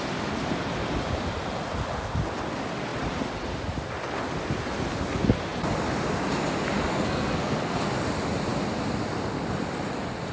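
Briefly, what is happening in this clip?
Baltic Sea surf breaking and washing up a sandy beach, a steady rush of waves, with occasional gusts of wind on the microphone.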